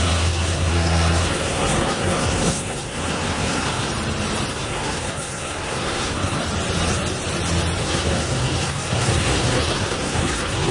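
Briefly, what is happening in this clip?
Oxy-fuel gas torch flame hissing steadily as it heats the steel of a scrollwork gate.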